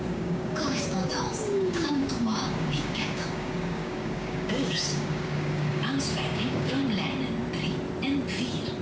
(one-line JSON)
{"title": "Bus, Brussel, Belgium - Bus 33 between Louise and Dansaert", "date": "2022-05-24 08:40:00", "description": "Windows open, air vconditionning in the small electric bus.\nTech Note : Olympus LS5 internal microphones.", "latitude": "50.85", "longitude": "4.35", "altitude": "25", "timezone": "Europe/Brussels"}